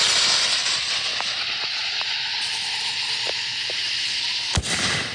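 Fuse of a Black Cat Lock and Load reloadable artillery shell hissing as it burns for about five seconds, then a single sharp bang near the end as the lift charge fires the shell out of the mortar tube.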